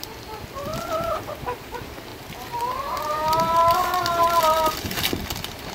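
A hen calling: a short call about half a second in, then a long drawn-out call of about two seconds that rises slightly and then falls away, with faint clicks.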